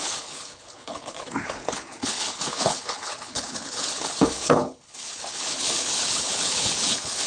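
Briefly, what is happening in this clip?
Thin clear plastic bag crinkling and rustling as it is pulled off a PC case.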